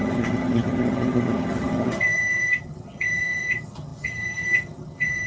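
Microwave oven running with a steady hum that stops about one and a half seconds in, followed by four high beeps about a second apart: the end-of-cooking signal.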